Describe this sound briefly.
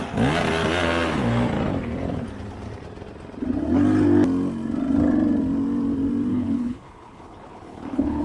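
Dirt bike engine revving in repeated bursts on a muddy trail, its pitch rising and falling with the throttle, with quieter stretches between the bursts.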